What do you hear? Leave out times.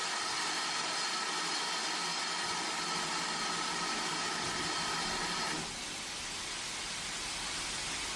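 GWR 5600 class 0-6-2T tank locomotive No. 6695 hissing steam while it stands.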